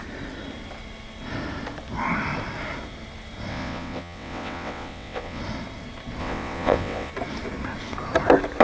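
Hands handling a plastic RC truck body and chassis: soft rubbing and shuffling, then a few sharp clicks and knocks, the loudest twice near the end.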